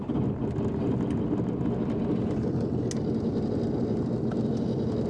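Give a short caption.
1997 Yamaha Exciter jet boat's engine running under way.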